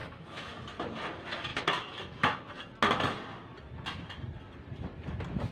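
Irregular sharp knocks and clanks of hand work on metal parts, about half a dozen of them, with a short rasping scrape just after two and a half seconds in.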